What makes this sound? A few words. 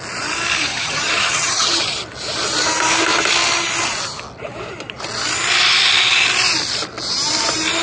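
RC truck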